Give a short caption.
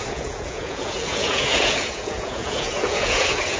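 Water rushing and splashing along the hull of a Hunter 356 sailboat under sail through choppy water, with wind buffeting the microphone.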